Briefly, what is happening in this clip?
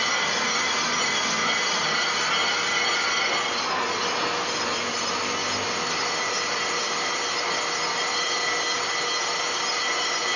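Crankshaft grinding machine, its abrasive wheel grinding a spinning steel crankshaft journal.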